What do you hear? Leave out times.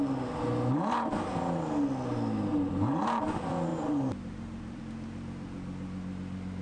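Ford GT's twin-turbo 3.5-litre EcoBoost V6 being blipped.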